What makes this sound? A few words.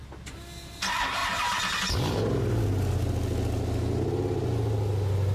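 car engine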